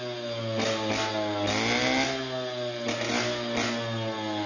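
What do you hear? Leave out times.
Mobylette moped's small two-stroke single-cylinder engine running.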